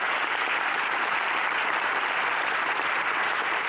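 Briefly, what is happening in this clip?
Theatre audience applauding, a steady, unbroken clapping.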